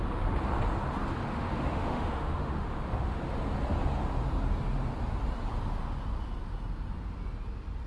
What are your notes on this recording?
soundmap: köln/ nrw, rudolfplatz an strassenbahnhaltestelle unter hahntorburg, an und abschwellender verkehr auf steinpflasterstrasse, morgens, project: social ambiences/ listen to the people - in & outdoor nearfield recordings